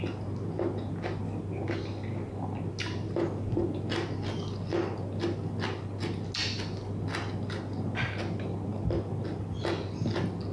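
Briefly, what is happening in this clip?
A person chewing a mouthful of bread sandwich with egg, cheese and tomato.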